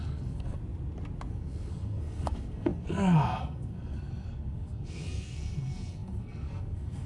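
Double-stack intermodal freight train rolling past, a steady low rumble heard from inside a car, with a few faint clicks. About three seconds in comes a short breathy voice sound that falls in pitch.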